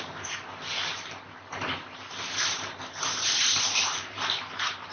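Rustling and shuffling of bedsheets and pillows as a person twists and struggles on a bed, in short irregular bursts.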